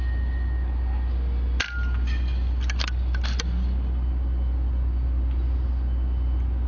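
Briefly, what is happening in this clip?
Five sharp air rifle shots.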